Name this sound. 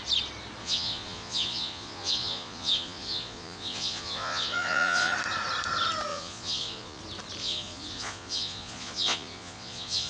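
rooster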